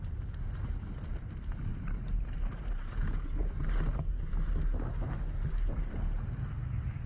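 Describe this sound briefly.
Wind rushing over the microphone of a mountain bike ride, with the tyres rolling over a dirt and gravel trail and the bike knocking and rattling over bumps.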